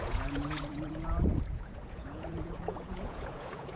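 Steady outdoor wind-and-water noise with faint, indistinct voices in the distance, and a single knock about one and a half seconds in.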